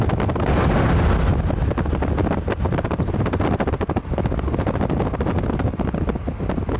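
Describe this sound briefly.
Strong, gusty storm inflow wind rushing over the microphone, mixed with the road noise of a moving car.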